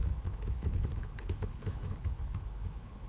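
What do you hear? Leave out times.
Typing on a computer keyboard.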